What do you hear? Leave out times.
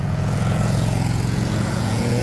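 Motorcycles passing close by one after another through a tight bend, each engine climbing in pitch as it accelerates out of the corner, the sound swelling and fading with each pass.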